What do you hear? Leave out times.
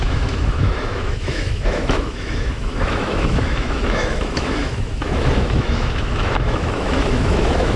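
Mountain bike riding fast over gravel and dirt: tyre roar, chain and frame rattling over bumps, and wind buffeting the bike-mounted camera's microphone.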